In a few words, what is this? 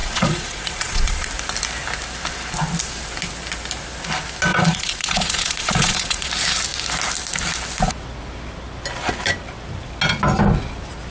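frying food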